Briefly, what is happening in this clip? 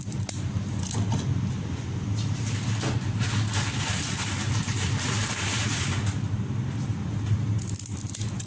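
A pot of chicken-and-potato cooking water bubbling at the boil.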